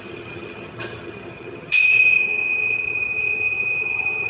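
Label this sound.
bell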